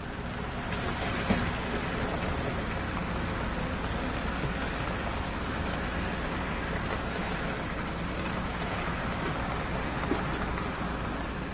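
Model freight train rolling steadily past on its track: an even rumbling hiss of wheels on rails over a low steady hum, with a few small clicks.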